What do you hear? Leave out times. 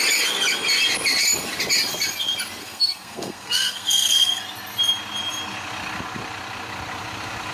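Kanto Railway KiHa 2400-series diesel railcar running close past.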